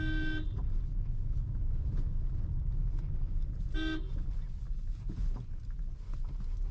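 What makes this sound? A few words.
car horn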